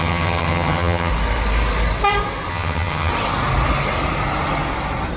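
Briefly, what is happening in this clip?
Intercity coach's diesel engine rumbling as the bus pulls past and away.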